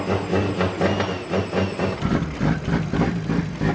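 Turbocharged Toyota 2JZ-GTE engine idling unevenly, running strangely: the fault is a VVT valve stuck in one position, which has turned the cam gear to its end stop.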